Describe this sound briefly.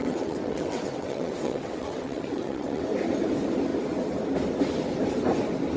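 Tatra T6B5 tram running along its track, heard inside the passenger cabin: a steady rolling rumble of wheels on rails.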